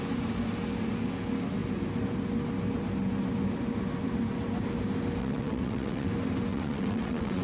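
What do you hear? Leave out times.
A large woodworking machine runs steadily with a loud, even hum and a steady tone through it.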